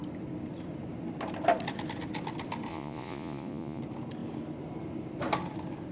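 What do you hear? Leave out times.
Plastic clicks and knocks of a furnace condensate pump being handled and pulled apart.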